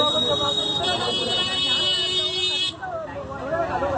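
A high-pitched vehicle horn sounding steadily for about two seconds and cutting off suddenly, over people talking in the background.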